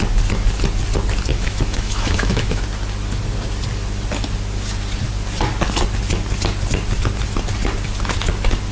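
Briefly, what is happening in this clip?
A deck of oracle cards being shuffled by hand.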